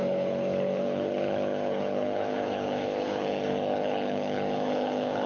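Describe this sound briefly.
Engine of a lifted Polaris UTV on big mud tires running hard at a steady, held pitch for the whole stretch as the tires churn through deep mud.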